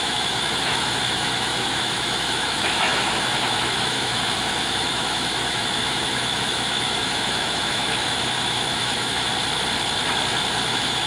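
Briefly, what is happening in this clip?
Truck-mounted borewell drilling rig running steadily, its engine and compressor droning with a strong high hiss.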